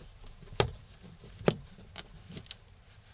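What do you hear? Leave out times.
Metal bar clamps being set and tightened on glued pine blocks: irregular clicks, knocks and rattles of the clamps against the wood and table.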